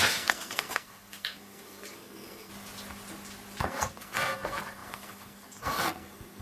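Handling noise from the camera being moved and set into position: rubbing and bumping on the microphone in three bursts, the first near the start, the next about three and a half seconds in, and a short one about five and a half seconds in.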